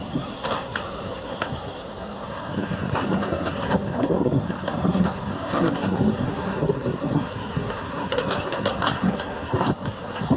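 Caterpillar backhoe loader's diesel engine running and working as the backhoe bucket digs into the ground, getting louder about two and a half seconds in. Many short knocks and cracks sound over the engine.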